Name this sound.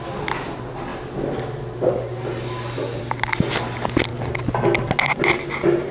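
elevator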